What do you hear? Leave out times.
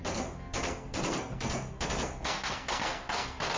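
Heavy automatic rifle fire from several weapons.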